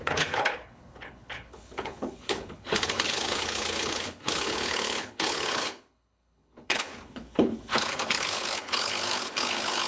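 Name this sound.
power tool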